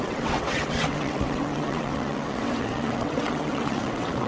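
Canoe running fast, rocky river water: steady rush of moving water around the hull, with a few short splashes or knocks about half a second to a second in. A faint steady low hum lies underneath.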